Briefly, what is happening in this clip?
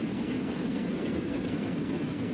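Freight cars of a passing train (bulkhead and centerbeam flatcars, covered hoppers, a tank car) rolling by at a steady speed: a steady low rolling noise of wheels on rail, with a few short, sharp clanks and squeaks.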